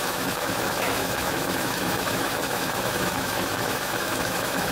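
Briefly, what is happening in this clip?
Steady rain, a faint even hiss of falling water.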